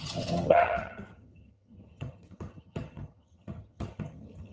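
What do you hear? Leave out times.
Small dog playing with a ball, giving three sharp barks.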